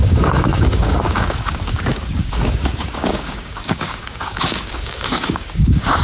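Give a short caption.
Footsteps crunching over snow and gravel, with wind rumbling on the microphone.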